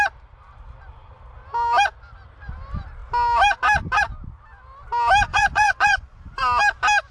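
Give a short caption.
Hunters' goose calls blown in quick series of loud honks and clucks, mostly two or three notes at a time.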